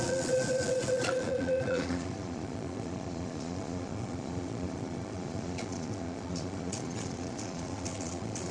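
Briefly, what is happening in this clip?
MTR M-Train door-closing warning.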